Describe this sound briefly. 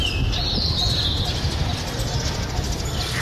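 Outdoor ambience.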